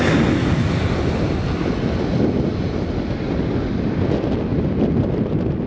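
Twin CFM56 jet engines of a Boeing 737-800 running on the runway, their sound fading as the airliner moves away. Wind buffets the microphone throughout.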